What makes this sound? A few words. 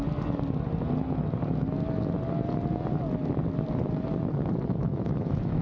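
motorcycle engine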